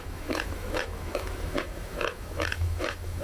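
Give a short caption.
Raw, uncooked basmati rice grains being chewed close to the microphone.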